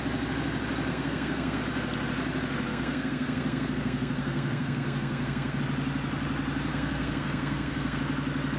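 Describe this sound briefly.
2009 Harley-Davidson V-Rod Muscle's 1250 cc liquid-cooled Revolution V-twin idling steadily through Vance & Hines aftermarket exhaust.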